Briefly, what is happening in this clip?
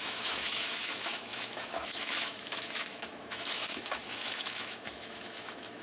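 Foam changing pad being handled and pressed down onto the wooden top shelf of a changing table: rustling and crinkling with scattered sharp clicks and knocks.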